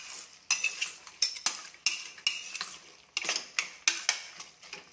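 Steel spatula knocking and scraping against the sides and bottom of a stainless steel pressure cooker while stirring a thick masala of tomato, onion and green peas: quick, irregular strokes, about three a second, that stop shortly before the end.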